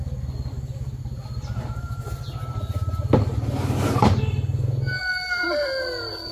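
A low, steady pulsing hum with two sharp knocks, the second the loudest, stops abruptly about four and a half seconds in. A rooster then crows once, its call falling in pitch over about a second and a half, with a thin, steady high tone behind it.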